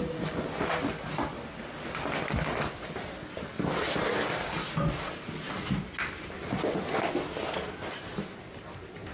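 Scattered light taps and scuffs at an irregular pace: puppies' paws and claws on a wooden floor.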